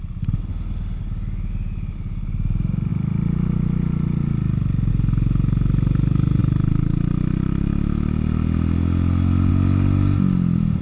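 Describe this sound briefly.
Buell motorcycle engine idling with a steady low rumble.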